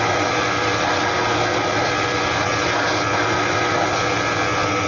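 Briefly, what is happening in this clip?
Proxxon PD 250/E bench lathe running, its motor whining steadily as it turns silver steel stock to clear space for a thread.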